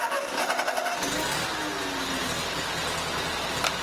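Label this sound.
tractor engine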